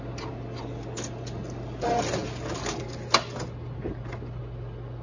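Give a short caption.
Office laser printer running with a steady low hum and a few soft mechanical clicks.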